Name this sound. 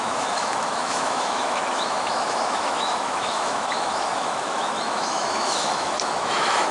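slurping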